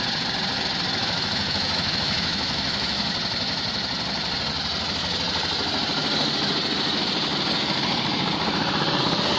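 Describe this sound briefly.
Walk-behind concrete cutter running steadily on its engine while its blade cuts wet concrete, a continuous engine note under a high grinding noise.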